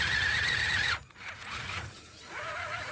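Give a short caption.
Electric motor and gear drivetrain of a radio-controlled rock crawler whining under throttle. The whine rises in pitch as it spins up.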